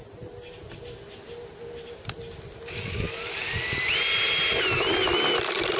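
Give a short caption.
Cordless drill with a step drill bit boring through the plastic wall of a battery box.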